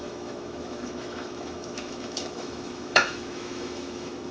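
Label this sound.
whisk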